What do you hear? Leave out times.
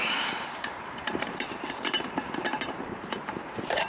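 Small clicks and knocks of camping gear being handled.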